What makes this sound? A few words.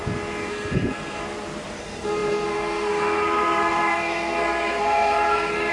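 train horn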